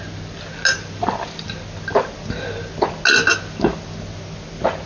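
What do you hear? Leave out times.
A person drinking from a glass.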